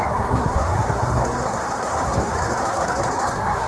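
Steady outdoor background noise with an irregular low rumble, starting abruptly with a short high beep.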